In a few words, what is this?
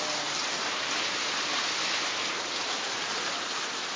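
hailstorm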